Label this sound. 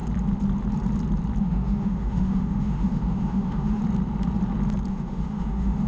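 wind noise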